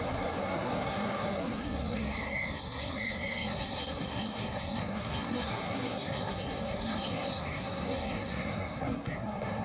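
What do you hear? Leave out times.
Shantui crawler bulldozer working: its diesel engine runs steadily under load while the steel tracks squeal and clank.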